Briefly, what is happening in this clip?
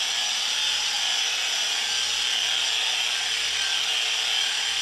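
Corded dual-action orbital polisher running steadily, its foam pad spreading wax over a car's painted door panel.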